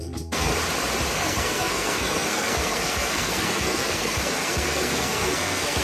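Steady rush of a creek and small waterfall, cutting in abruptly about half a second in, with an uneven low rumble underneath.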